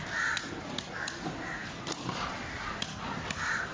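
Crows cawing in a run of short, harsh calls about half a second apart, with sharp little clicks between them.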